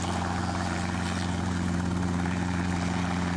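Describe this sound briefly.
Robinson R22 helicopter in a low hover: its four-cylinder piston engine and two-blade rotors running at a steady pitch and level.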